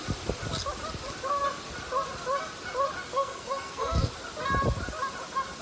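Geese honking in a rapid, steady run of short calls, about three a second, with gusts of wind rumbling on the microphone, strongest near the end.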